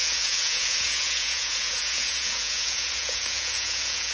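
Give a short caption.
Chopped onion, tomato, garlic and scallion sizzling steadily in a frying pan as they are stirred with a spatula.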